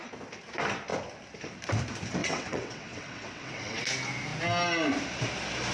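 A cow moos once, about four seconds in, for about a second, its pitch dropping at the end. A few sharp knocks come earlier.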